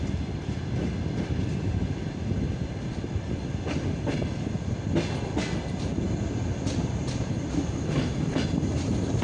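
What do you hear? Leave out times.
Train wheels clicking steadily over rail joints as a train rolls through, over a continuous rumble.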